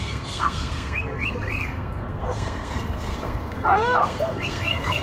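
Wild lorikeets calling: quick runs of short, high, arched chirps, with a louder, lower call about three and a half seconds in and another near the start.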